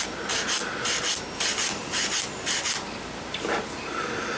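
Hand-cleaning of a small plastic model-kit part with an abrasive tool: about a dozen quick rasping strokes, mostly in pairs, over the first three seconds, then a pause.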